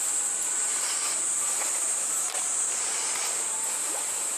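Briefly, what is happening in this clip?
A steady, high-pitched chorus of insects.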